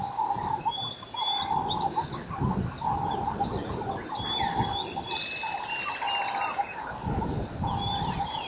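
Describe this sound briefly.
African bush ambience.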